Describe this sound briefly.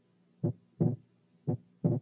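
Recorded heart sounds.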